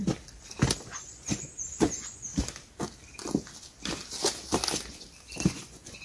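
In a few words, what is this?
footsteps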